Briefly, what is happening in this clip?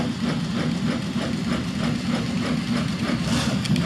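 3D printer printing, its stepper motors driving the print head and bed through quick, evenly repeating moves in a steady mechanical whir.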